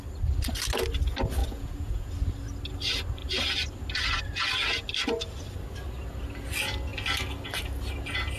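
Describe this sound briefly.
Scattered, irregular light clicks, taps and scrapes of a tape measure and a long steel square being handled against a steel excavator bucket while a cut line is measured and marked out.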